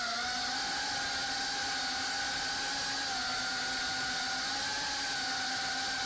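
Brushless motors and ducted propellers of a GEPRC CineLog35 FPV cinewhoop drone, heard from its onboard camera: a loud, steady whine with a hiss, its pitch dipping and rising slightly as the throttle changes in flight.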